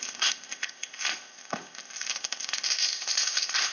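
Plastic shrink wrap being torn and peeled off a phone's retail box: irregular crinkling and rustling broken by several sharp snaps, the loudest near the end.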